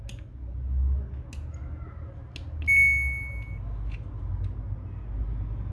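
A Samsung washing-machine control board's buzzer beeps once, a single high tone that fades away over under a second. A few light clicks from the boards and connectors being handled come before and after it.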